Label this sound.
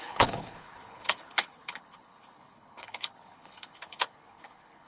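car door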